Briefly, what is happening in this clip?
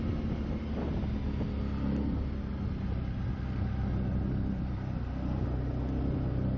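ATV engine running as the quad rides along, heard up close from the machine itself.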